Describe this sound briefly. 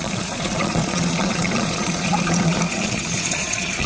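Tap water running steadily into a stainless steel sink and splashing over eggs being rinsed.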